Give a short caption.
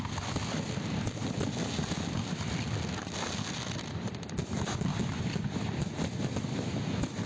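Fireworks display: a dense, unbroken barrage of bangs and crackling.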